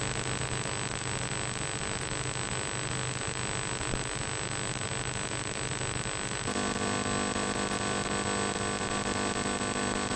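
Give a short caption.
Loud steady static on a dead TV audio feed: hiss crackling with many clicks over a low mains hum and a thin high whine.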